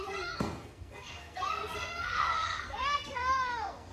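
Young children shouting and calling out excitedly, several high voices at once.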